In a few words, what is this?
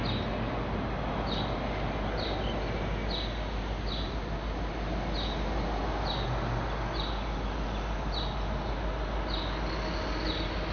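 diesel locomotive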